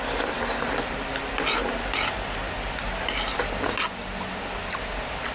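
Eating noodles: a metal fork clicking and scraping against the bowl, with slurps as strands are sucked in, in a string of short irregular clicks; the sharpest click comes about three and a half seconds in.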